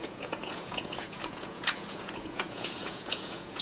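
A person chewing a mouthful of food close to the microphone: soft wet mouth clicks and smacks, with two sharper clicks about two seconds in and near the end.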